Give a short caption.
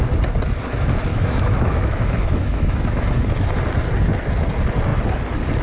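Wind buffeting the microphone of a handlebar-mounted camera on a mountain bike, with knobby tyres rolling over a dirt trail and the bike rattling over bumps.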